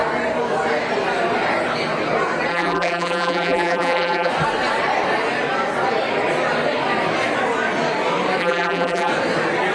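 Indistinct chatter of many people talking at once in a large room, a steady murmur with no single voice standing out.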